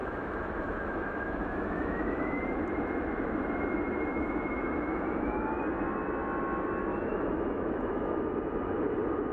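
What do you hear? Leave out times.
Airbus A321-211's two CFM56-5B turbofan engines at takeoff thrust during the takeoff roll.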